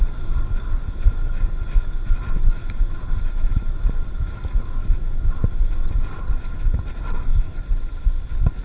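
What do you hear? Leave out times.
Mountain bike rolling along a dirt forest track, heard through a handlebar-mounted camera: a steady rumble of the tyres on the ground mixed with wind on the microphone, broken by frequent sharp knocks and rattles as the bike goes over bumps.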